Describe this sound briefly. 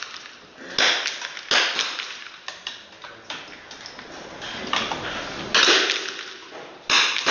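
.22 rimfire benchrest rifle shots.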